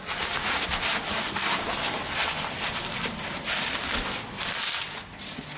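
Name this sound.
nappy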